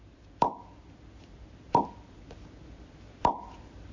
Pop sound
A short popping sound made with my finger in a plastic tube
plop, pop, popping, short